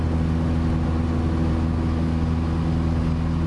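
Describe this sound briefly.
Jodel DR1050's flat-four engine opened up to full take-off power, heard from inside the cockpit.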